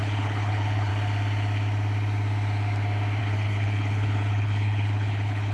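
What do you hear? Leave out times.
A bogged-down excavator's diesel engine running steadily.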